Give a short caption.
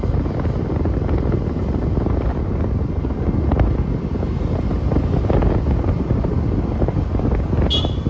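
Steady road and engine noise from a moving vehicle, with wind buffeting the microphone.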